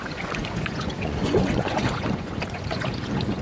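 A kayak being paddled: the paddle blades dip and drip, with small splashes and water lapping at the hull in a steady patter of little ticks.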